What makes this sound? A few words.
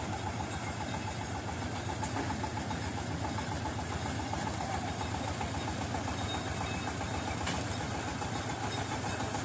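combine harvester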